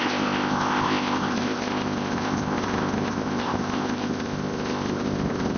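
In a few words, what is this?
helicopter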